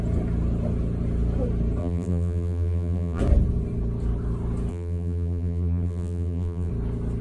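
Steady hum with several held tones over a low rumble inside a Sapporo streetcar standing still, with one short knock about three seconds in.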